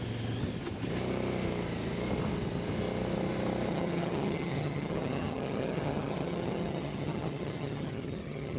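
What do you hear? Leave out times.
KTM 990 Adventure's V-twin engine running under way, its pitch climbing and falling with the throttle.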